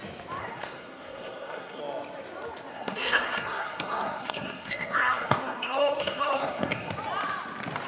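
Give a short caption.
Floorball game sound in a large sports hall: young players and spectators calling out and shouting over scattered sharp clacks of sticks hitting the plastic ball.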